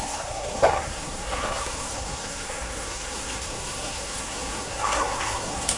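Thick spinach and tomato curry sizzling in a pan as it cooks, stirred with a wooden spatula that knocks against the pan twice, about half a second and half a second in.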